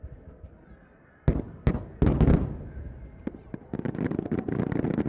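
Twelve-inch aerial firework shells bursting in a rapid barrage. A few heavy booms come about a second in, then a dense run of overlapping sharp bangs and crackles.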